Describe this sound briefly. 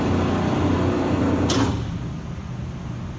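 Ransome 50P-A welding positioner's electric drive and gearing running with a steady low hum as the table tilts back toward level.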